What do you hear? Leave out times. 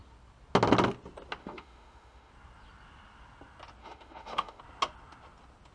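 Knocks and clicks of an aFe cold air intake housing and its small fittings being handled and pushed into place in a car's engine bay.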